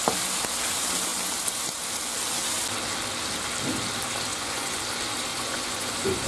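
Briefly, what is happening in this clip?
Diced bacon sizzling in hot olive oil in a frying pan, being fried until crisp. A wooden spatula stirring it scrapes and clicks against the pan now and then.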